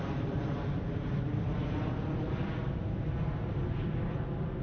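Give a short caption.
Twin-engine jet airliner flying low overhead, its engines giving a steady, unbroken noise throughout.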